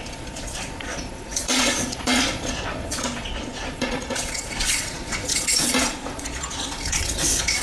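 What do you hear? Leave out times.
Close-up eating sounds of a person eating biryani and meat by hand: chewing and mouth smacks.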